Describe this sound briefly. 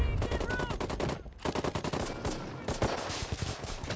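Battle gunfire: bursts of rapid machine-gun fire mixed with single rifle shots.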